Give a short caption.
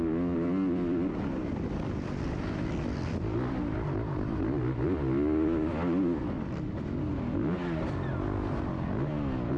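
Motocross bike engine heard from on board at race pace, its revs climbing and dropping again and again through the gears and over the track.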